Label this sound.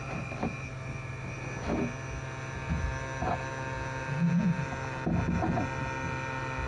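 quadcopter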